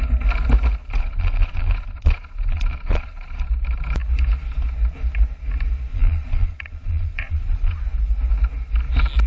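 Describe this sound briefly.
Bicycle riding along a rough dirt trail, heard from a camera mounted on the bike: heavy wind rumble on the microphone with frequent rattles and knocks over bumps.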